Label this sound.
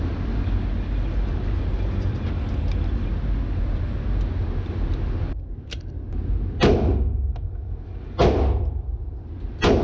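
pistol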